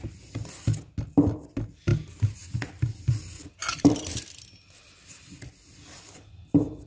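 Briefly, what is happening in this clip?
Kitchen handling sounds of kutab being made: a metal spoon tapping and scraping as tripe filling is spread on thin dough over a silicone mat, hands pressing and rubbing the folded dough, and a fluted pastry wheel trimming its edge. Irregular light taps and clicks throughout.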